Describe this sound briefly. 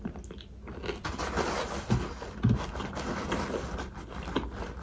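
A person chewing and biting into food close to the microphone, faint, with sharp crunchy bites. The chewing comes in two busier spells, with scattered crunches between them.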